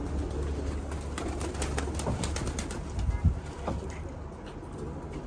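Doves cooing softly over a low, steady rumble.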